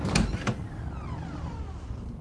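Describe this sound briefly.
Dramatic film sound-design effect.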